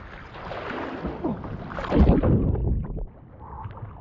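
Water splashing and sloshing as a person swims across a river channel, with the camera at the waterline; loudest about two seconds in, then dropping to quieter lapping just after three seconds.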